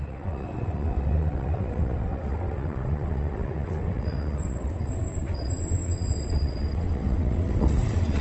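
Heavy street traffic rumbling past, with a high, thin squeal from about three and a half to six and a half seconds in. The sound cuts off suddenly near the end.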